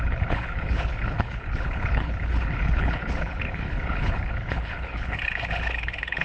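Fat-tyre mountain bike riding a dirt trail, heard from a handlebar-mounted camera: wind rumble on the microphone and tyre and frame noise, with sharp clicks and rattles from bumps. A steady higher hum joins about five seconds in.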